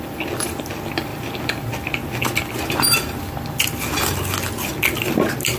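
A person chewing food close to the microphone, with wet mouth sounds. From about three and a half seconds in come a few sharper crisp cracks as pieces of a fried tortilla tostada shell are broken off by hand.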